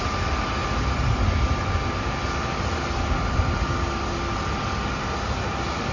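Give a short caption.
Embraer 170 regional jet running on the apron during pushback: a steady turbine whine over a low rumble.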